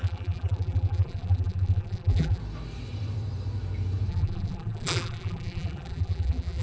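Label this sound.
motor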